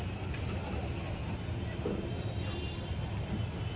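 Motor vehicle engines idling in stopped street traffic, a steady low rumble.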